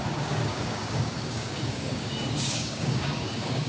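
Steady low drone of industrial machinery running around a fiber-laser cutting machine and its chiller, with a brief burst of hiss about two and a half seconds in.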